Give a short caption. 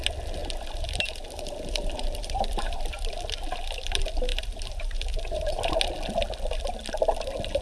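Water splashing and sloshing, with small scattered clicks, over a steady low rumble.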